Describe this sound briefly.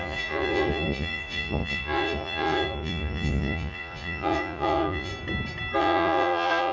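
Train horn sounding a long irregular series of short and longer blasts, about fifteen in all, over the low rumble of a train running on the rails.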